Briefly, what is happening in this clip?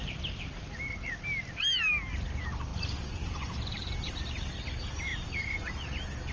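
Forest ambience of wild birds chirping and calling, many short rising-and-falling calls repeating, a few louder ones standing out, over a low steady rumble.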